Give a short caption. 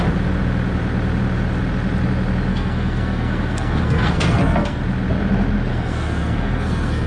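Compact excavator's diesel engine running steadily, its pitch shifting slightly as the hydraulics work the bucket and thumb to drag a log off a trailer.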